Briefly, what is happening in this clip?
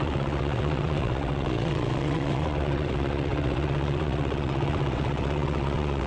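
Racing ATV's four-stroke engine running close to the onboard camera, holding a steady, unchanging pitch with no revving.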